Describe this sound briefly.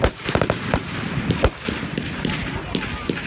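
Fireworks display.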